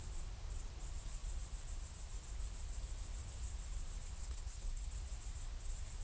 she accompanied us all the time, but when we wanted to record her, she went silent. A cricket instead
(Sony PCM D50, Primo EM172)